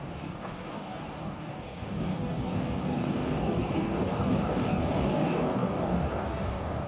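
City tram rolling past at close range, a steady rumble of its wheels on the rails and its drive running, growing louder about two seconds in as it passes by.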